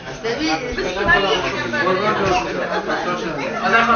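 Speech only: several people talking over one another in a room.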